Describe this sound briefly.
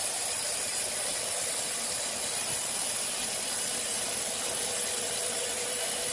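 Large band sawmill running with a steady high hiss and a constant hum underneath, unchanging throughout.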